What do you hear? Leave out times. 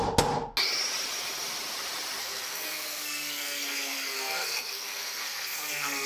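A steel scriber scratching lines onto steel plate along a steel rule, in short separate strokes.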